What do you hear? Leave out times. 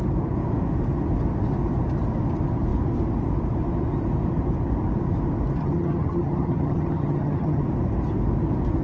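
Steady cabin noise of a Boeing 737 MAX 8 airliner on descent: an even low rumble of engines and airflow with a faint steady tone above it.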